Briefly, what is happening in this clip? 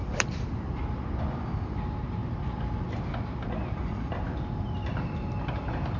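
Golf driver striking a ball off the tee.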